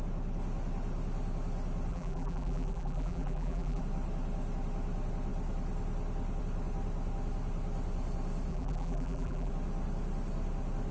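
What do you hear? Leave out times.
VW 26.330 OTA city bus's rear-mounted diesel engine heard from inside the cabin, running and easing off as the bus slows.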